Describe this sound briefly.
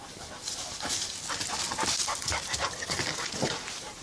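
A jagdterrier puppy and a larger shaggy dog play-fighting on gravel: irregular scuffling of paws and bodies on the ground, with panting.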